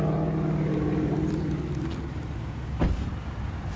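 A steady car engine hum that dies away about two seconds in, then a single thud about three seconds in as the BMW i8's upward-opening butterfly door is shut.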